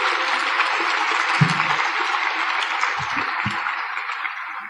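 Audience applauding, fading out near the end, with a few short low thumps partway through.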